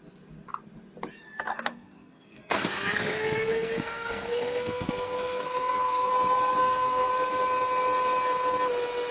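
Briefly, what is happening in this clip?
Electric mixer grinder grinding whole dried red chillies. After a few light clicks and rattles of chillies going into the steel jar.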